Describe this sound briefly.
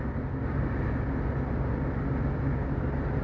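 Mercedes-Benz W124 car on the move: steady engine and tyre noise.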